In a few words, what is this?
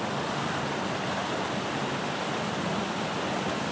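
background noise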